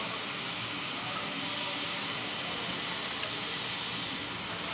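Steady mechanical background noise: a constant hiss and hum with a high steady whine, and one faint click about three and a half seconds in.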